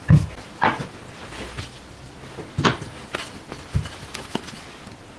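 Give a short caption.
Wooden parts and a plastic glue bottle being handled and set down on a workbench: a handful of separate light knocks and clicks.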